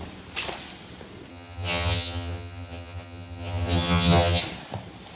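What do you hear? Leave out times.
A Boston terrier and a kitten play-wrestling on a pile of towels: four short bursts of rustling and scuffling with quiet gaps between them.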